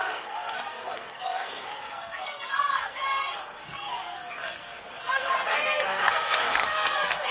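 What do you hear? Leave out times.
Spectators at a football game yelling and cheering during a play, many voices at once.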